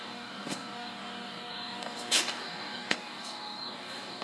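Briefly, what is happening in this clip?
Steady electrical hum made of several tones at once.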